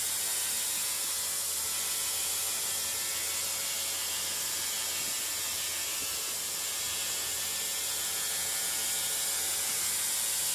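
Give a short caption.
Large machine tool turning a big engine crankshaft while a journal is machined under flooding coolant: a loud, steady mechanical hum with a constant high hiss of spray and cutting.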